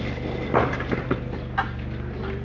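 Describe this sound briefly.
Sharp knocks on a metal sliding barn door as it is pushed and struck to bend it back into shape.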